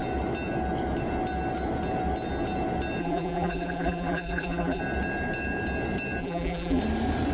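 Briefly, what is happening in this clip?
EMD GP7 diesel-electric locomotive running as it rolls slowly past through a grade crossing, a steady heavy engine drone with wheel and rail noise.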